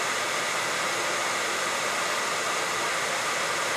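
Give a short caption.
Hair dryer running steadily: an even rush of blown air with a steady high whine from the motor, unchanging throughout.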